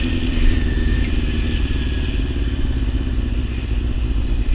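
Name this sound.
motorcycle engine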